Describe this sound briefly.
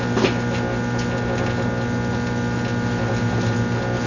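Kenmore microwave oven running with a steady electrical hum.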